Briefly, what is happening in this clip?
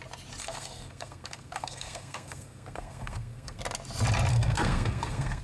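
A plastic toy tanker truck being handled on a tabletop: scattered small plastic clicks and knocks.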